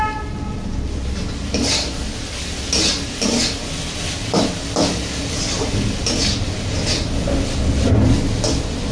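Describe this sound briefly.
A metal spatula stirring chopped vegetables in an aluminium kadhai, scraping and knocking against the pan at irregular moments.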